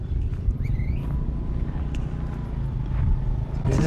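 Steady low rumble of wind and handling noise on a hand-held action camera carried while walking, with a few small clicks and a faint short rising chirp about a second in.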